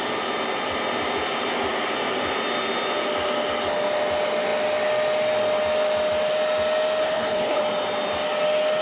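Hoover CleanSlate portable carpet and upholstery extractor running, its suction motor drawing water up through the wide brush tool. The noise starts abruptly and holds steady, with a steady whine over the rush of air.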